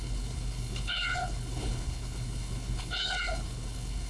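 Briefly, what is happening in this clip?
A tuxedo kitten meowing over and over.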